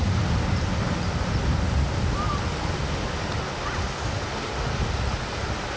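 Wind rumbling on the microphone over the wash of the sea.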